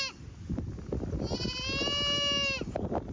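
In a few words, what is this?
goat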